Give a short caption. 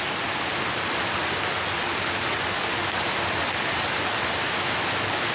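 Heavy rain falling steadily: a dense, even hiss of drops with no breaks and no thunder.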